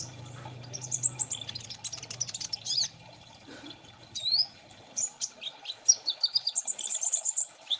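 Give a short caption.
A group of kolibri ninja sunbirds singing together: rapid, high-pitched chirps and trills, often overlapping.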